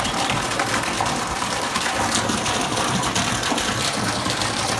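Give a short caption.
Water gushing from a PVC pipe and splashing into a concrete fish tank that is being refilled after the harvest.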